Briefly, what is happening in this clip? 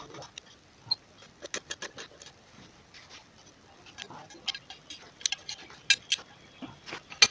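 Irregular light clicks and taps of hard plastic tool-housing parts being handled and fitted together by hand.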